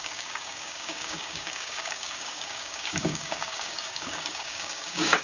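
Pike liver and perch roe frying in oil in a pan: a steady sizzle, with a few sharp taps as an onion is sliced with a knife on a cutting board.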